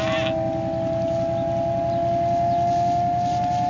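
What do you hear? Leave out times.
Truck engine idling.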